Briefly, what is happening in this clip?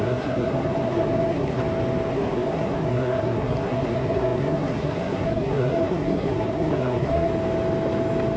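Cabin noise inside a Bombardier CRJ-200 on the ground: a steady hum with a held whine from its rear-mounted General Electric CF34 turbofans at idle.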